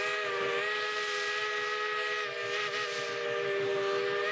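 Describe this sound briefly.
A narrow-gauge steam locomotive's chime whistle blows three long blasts, its chord bending slightly in pitch.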